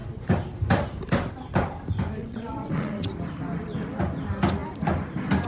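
Baby macaque sucking on a milk bottle, making short, wet sucking clicks that repeat steadily about twice a second, with a voice murmuring briefly.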